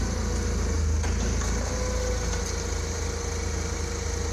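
Forklift engine idling with a steady low hum, with a couple of light clicks about a second in.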